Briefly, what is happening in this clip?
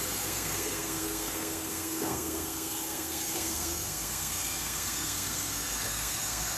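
Carpathian SMSA 110 semi-automatic horizontal band sawmill running with a steady mechanical whir.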